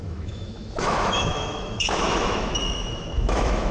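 Badminton rally: rackets striking the shuttlecock three times, about a second or so apart. Each stroke is followed by high squeaks of players' shoes on the court floor, with the echo of a large sports hall.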